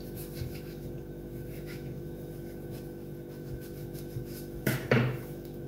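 Small kitchen knife cutting around a plum's stone on a bamboo cutting board, with faint scraping and ticking from the blade. About four and a half seconds in, two sharp knocks as the knife is set down on the board. A faint steady hum lies underneath.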